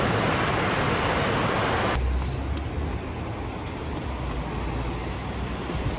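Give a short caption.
City street traffic noise, with cars and other vehicles running past.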